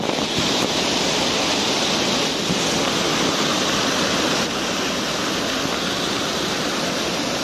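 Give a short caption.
Waterfall water pouring down close to the microphone.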